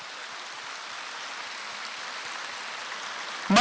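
Large indoor audience applauding: a dense, even patter of many hands that slowly swells. A man's voice cuts in near the end.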